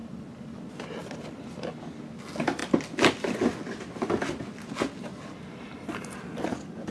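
Cardboard action-figure boxes with plastic windows being handled and shuffled: irregular crackles, taps and scrapes that start about two seconds in.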